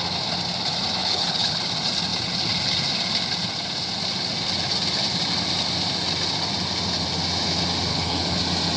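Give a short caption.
Kubota DC-93 rice combine harvester running under load as it cuts standing rice, its diesel engine and threshing machinery making a steady mechanical drone.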